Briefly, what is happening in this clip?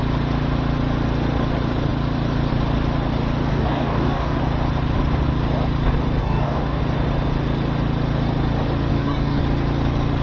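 Motorcycle engine running at a steady, unchanging pitch under a constant rush of wind noise.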